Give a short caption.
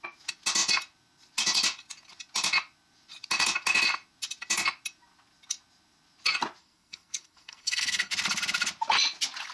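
Hand hammer striking a steel rod held in tongs on an anvil, in quick runs of blows with the anvil ringing, broken by pauses and scattered single strikes.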